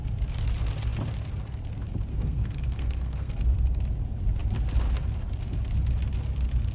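Inside a car driving slowly in rain: steady low rumble of engine and tyres on a wet road, with raindrops ticking on the windscreen.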